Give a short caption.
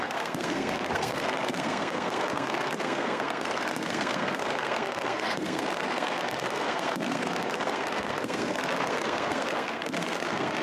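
Aerial firework shells bursting in a dense, unbroken barrage, with countless sharp bangs and cracks running together into a steady loud din.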